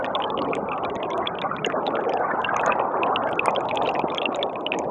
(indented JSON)
{
  "title": "nám. Dr. Václava Holého, Praha, Česko - Stream 02",
  "date": "2019-05-17 10:50:00",
  "description": "Hydrophone recording of the Rokytka river. The recording became a part of the sound installation \"Stream\" at the festival M3 - Art in Space in Prague, 2019",
  "latitude": "50.11",
  "longitude": "14.47",
  "altitude": "186",
  "timezone": "GMT+1"
}